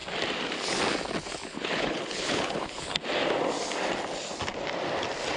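Shelled deer corn pouring from a bag and pattering onto dry grass and dirt as it is spread in a long line, a steady rushing patter.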